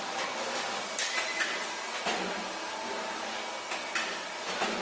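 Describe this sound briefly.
Hydraulic die-cutting presses at work on a factory floor.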